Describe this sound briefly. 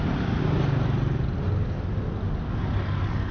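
Road traffic on a bridge.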